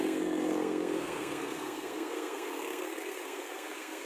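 Road traffic: a container truck's engine passing close, loudest in the first second and then fading, over steady traffic noise.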